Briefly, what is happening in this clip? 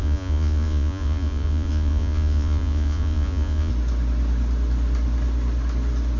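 A steady low hum that does not change, deep and even with a faint tone above it, like a motor or electrical hum.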